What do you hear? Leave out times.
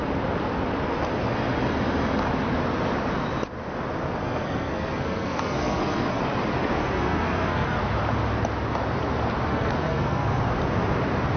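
Steady road-traffic noise, cars and trucks driving over a railroad grade crossing beneath an interstate freeway.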